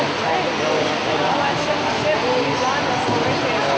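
Indistinct chatter of several people talking at once, no words clear.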